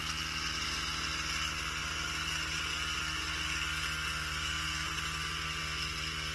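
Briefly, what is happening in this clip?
Small gas engine of a yard power tool running steadily at a constant speed with a strong hissing edge.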